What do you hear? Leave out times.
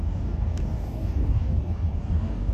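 Steady low road and engine rumble heard inside a car's cabin as it drives on a freeway, with a few faint clicks.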